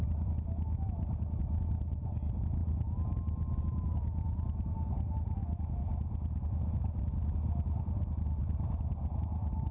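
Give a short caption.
Cruiser motorcycle engine running steadily at cruising speed, a continuous low rumble, with other motorcycles in a riding group around it and a few faint rising and falling tones from engines changing speed.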